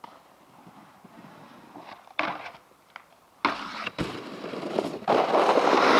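Snowboard smacking onto a metal stair handrail: two sharp cracks about a second apart, then a loud rushing noise that swells and fades over the last couple of seconds.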